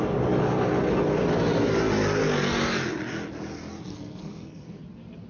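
Two offshore racing powerboats passing at speed. Their engine drone and hull and water rush build to a peak about one and a half seconds in, then fade away.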